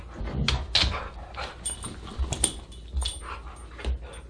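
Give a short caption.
Siberian husky making short whines and grumbles, each sliding down in pitch, in several clusters.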